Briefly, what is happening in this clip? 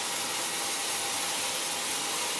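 Band sawmill ripping lengthwise through a squared timber beam on its log carriage: a steady, bright sawing noise of the blade in the wood over the running machine.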